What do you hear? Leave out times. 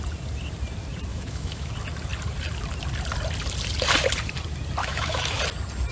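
Water splashing and sloshing as a person wades through a shallow muddy pond, with water pouring and dribbling off a fishing net.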